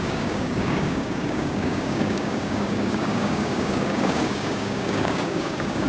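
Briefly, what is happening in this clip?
Wind buffeting the microphone over the wash of waves, with the steady low drone of a boat's engines running underneath.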